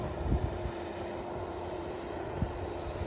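A steady mechanical hum holding one pitch, over a low rumble with a few soft thumps.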